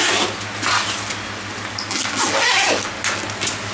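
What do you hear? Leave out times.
A fabric-and-vinyl travel bag being handled and turned over: several short swishes of cloth and zips, with the small metal zip pulls and fittings clinking.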